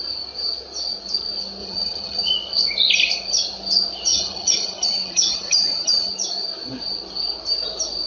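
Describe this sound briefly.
Nature ambience: an insect trilling steadily at a high pitch.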